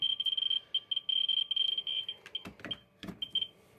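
Ludlum Geiger survey meter clicking very rapidly, the counts running together into a buzzing chatter as its probe sits on a uranium-glass plate at close to 2,000 counts per minute. Just over halfway through the clicks thin out and stop, with a few handling knocks.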